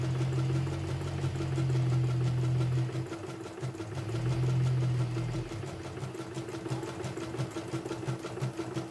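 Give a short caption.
Computerized embroidery machine stitching a test design, its needle striking in rapid, even strokes.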